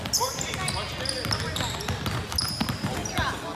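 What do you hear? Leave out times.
A basketball dribbling on a hardwood gym floor, with players' and spectators' voices echoing around the hall.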